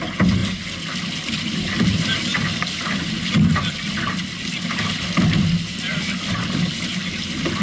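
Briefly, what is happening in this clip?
Outrigger canoe under way with the crew paddling hard.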